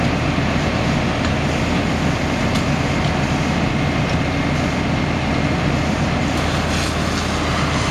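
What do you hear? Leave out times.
Fire engine's diesel engine running steadily, a constant low drone, driving its pump to supply the charged hose lines.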